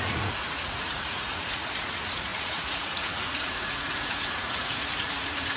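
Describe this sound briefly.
Heavy tropical rain pouring down, a dense, steady hiss.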